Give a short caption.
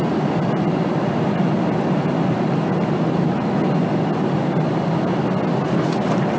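Jet airliner cabin noise in cruise: the steady, deep rush of engine and airflow noise heard from a passenger seat, even throughout with no changes.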